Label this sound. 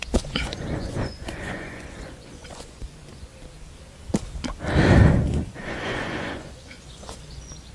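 breathing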